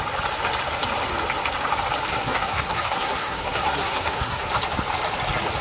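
Pontoon boat under way: its motor running steadily, with water rushing past the hull.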